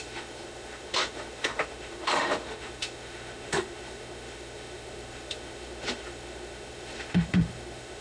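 Scattered clicks and knocks of equipment and cables being handled, with two louder thumps close together near the end, over a steady low hum.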